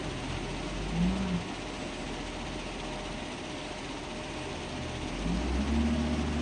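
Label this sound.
wheel loader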